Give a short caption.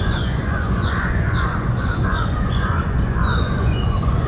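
Birds calling, many short repeated calls throughout, over a low steady rumble.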